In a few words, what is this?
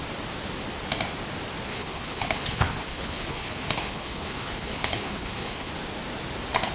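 computer mouse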